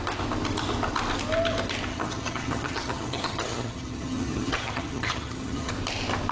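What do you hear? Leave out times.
Tap dancing: the dancer's shoes strike the stage floor in quick, uneven runs of sharp taps.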